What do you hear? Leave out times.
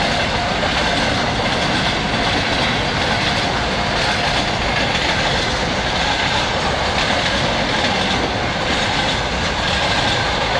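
Freight wagons of a passing freight train rolling by at speed, a steady rumble with the wheels clattering over the rail joints.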